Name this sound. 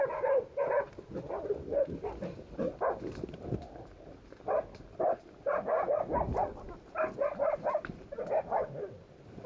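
dog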